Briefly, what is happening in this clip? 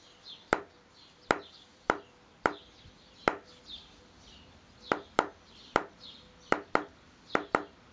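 Mallet striking a metal leather-stamping tool on vegetable-tanned tooling leather, tapping out a letter outline.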